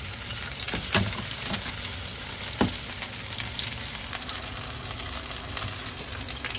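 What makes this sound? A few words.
frying food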